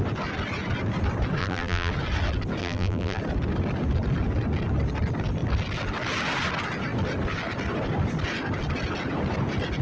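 Alsthom diesel locomotive 4135 running under way, pulling a train, with the steady rumble and clatter of the moving train and wind. A brief louder hiss swells about six seconds in.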